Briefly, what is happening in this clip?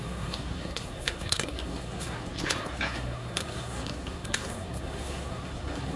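A person biting into and chewing glazed barbecued chicken wings, with short smacking mouth clicks at irregular intervals over a low steady hum.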